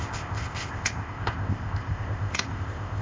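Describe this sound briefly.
Portable butane camp stove burner hissing steadily just after being relit, with a few faint clicks.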